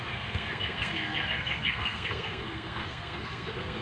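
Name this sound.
bird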